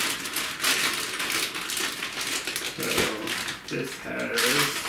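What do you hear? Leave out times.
A large cardboard shipping box being opened by hand: flaps pulled apart, with irregular sharp crackles and tearing sounds from the cardboard and packing tape.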